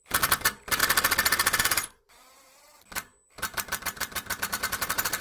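Impact wrench with a small socket hammering rapidly on a motorcycle wheel's spoke nipples to undo them, in several bursts: a short one, a longer one of about a second, a brief blip, then a long run of about three seconds.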